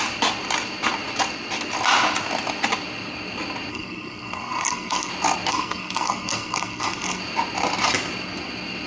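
Scissors snipping through a thin plastic bottle: a run of short snips and plastic crackles, the loudest a sharp snap about two seconds in, then after a short pause a second run of snips.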